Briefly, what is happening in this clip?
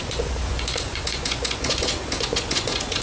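Marker pen writing on a whiteboard.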